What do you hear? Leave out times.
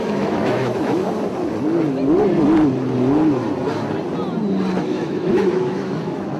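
Several runabout jet ski engines racing at high revs, their pitch climbing and dropping constantly as throttles open and close, the engines overlapping one another.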